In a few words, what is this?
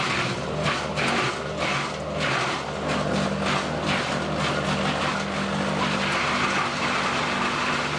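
wood chipper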